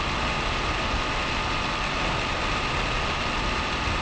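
Steady low hiss of background noise with a faint high, steady tone running through it, and no distinct sounds.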